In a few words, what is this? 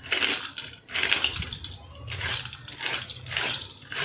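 vegetable peeler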